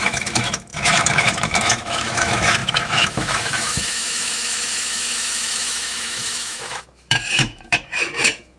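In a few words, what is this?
tap water; knife chopping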